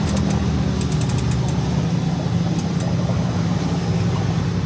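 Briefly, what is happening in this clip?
Boat engine idling steadily.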